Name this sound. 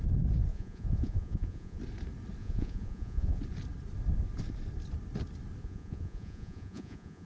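wind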